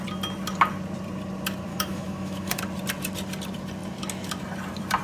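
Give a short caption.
Small wire whisk clicking irregularly against a ceramic bowl as a cornstarch-and-cold-water slurry is whisked together, over a steady low hum.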